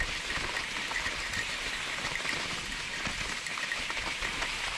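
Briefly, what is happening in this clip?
Kicksled runners sliding over snow: a steady crackling hiss full of small ticks.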